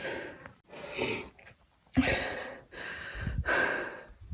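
A hiker's heavy breathing while climbing a steep rocky trail, about five breaths in quick succession, with some low rumbling in the second half.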